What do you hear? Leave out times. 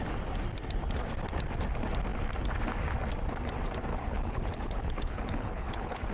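Mountain bike ridden over a rough gravel trail: continuous tyre and wind noise on the camera microphone, with many small clicks and rattles from stones and the bike.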